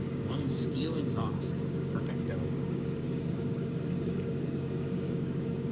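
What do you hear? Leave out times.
Airbrush spraying in a run of short hisses, the trigger released briefly between them, over a steady low hum.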